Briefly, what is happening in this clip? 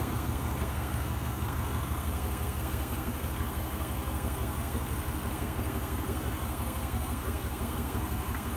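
A 1996 Chevy with a true dual straight-pipe exhaust, long-tube headers and catalytic converters being started.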